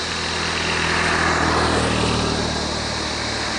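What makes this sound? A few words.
vehicle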